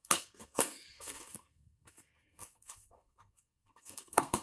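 Cardboard box and its packing being handled as a child pulls at the insert inside: a string of sharp knocks, scrapes and short rustles, bunched in the first second and a half and again near the end.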